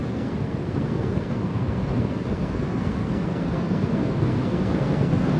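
Steady wind rush over a motorcyclist's helmet-mounted microphone while riding a Honda CBR650R, growing slightly louder toward the end.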